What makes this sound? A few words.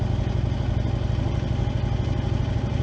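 motorcycle engine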